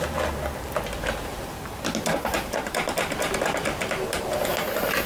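Quick irregular clicking and ticking as a wire is fitted into a miniature circuit breaker's screw terminal and the terminal is worked by hand. The clicks start about two seconds in.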